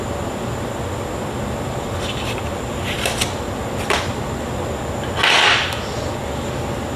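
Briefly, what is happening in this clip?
Handling sounds of a ceramic mug being moved over a table.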